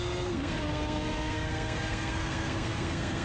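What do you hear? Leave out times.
Two-stroke sport motorcycle on expansion-chamber exhausts, heard from on board at racing speed with wind rushing past.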